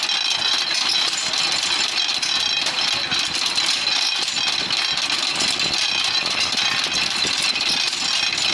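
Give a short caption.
Economy hit-and-miss gas engine running a pump jack, its flywheels and valve gear clattering steadily, with low surges coming irregularly as the governor lets it fire only now and then. Water from the pump spout splashes into a metal bucket.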